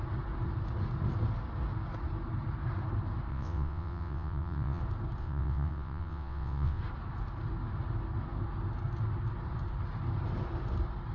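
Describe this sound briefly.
Car driving at steady speed on an asphalt highway: an even low rumble of tyres on the road and engine noise.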